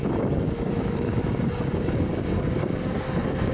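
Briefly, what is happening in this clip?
A 250 W 24 V brushed DC motor drives a screw-studded friction roller against the recumbent trike's tyre.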